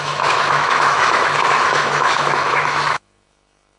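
Audience applauding: a dense patter of many hands clapping that cuts off suddenly a little over three seconds in.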